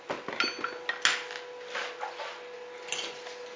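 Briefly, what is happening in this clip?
Stick welder's arc crackling and hissing steadily as a bead is laid.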